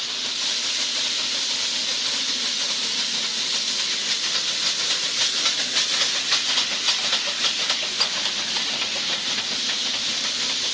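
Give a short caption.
Nilgiri Mountain Railway X-class rack steam locomotive working past close by: a steady loud hiss of escaping steam.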